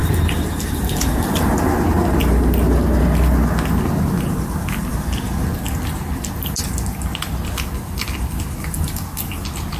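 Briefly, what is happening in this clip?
A kitten eating chunky wet cat food from a plastic tub, with a quick, irregular run of small wet chewing and smacking clicks throughout.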